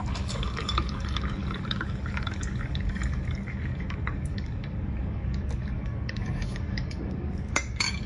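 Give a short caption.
Onion pieces sizzling and crackling in hot reused frying oil in a kadai.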